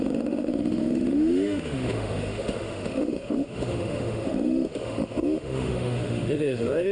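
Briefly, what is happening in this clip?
2012 KTM 250 XC-W single-cylinder two-stroke engine being ridden on a dirt trail, its pitch rising and falling repeatedly with the throttle and gear changes.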